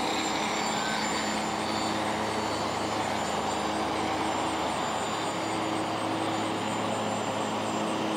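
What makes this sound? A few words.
RC airplane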